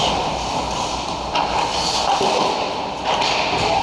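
Ice hockey play close to the goal: skate blades scraping and carving the ice, with several sharp clacks of sticks and puck.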